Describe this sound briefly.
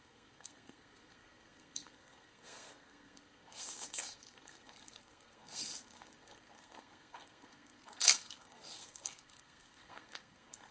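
Close-miked eating sounds of spicy fire noodles being slurped and chewed: scattered wet mouth smacks and clicks.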